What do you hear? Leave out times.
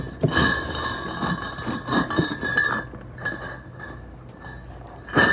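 Cardboard cases of glass beer bottles being handled and set down, the bottles clinking and ringing inside with several sharp knocks.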